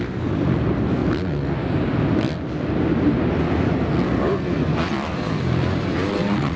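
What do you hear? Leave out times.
Supercross dirt bikes' four-stroke single-cylinder engines revving hard and falling back again and again as they are ridden over the jumps. The pitch rises and drops with each throttle change, and more than one engine is often heard at once.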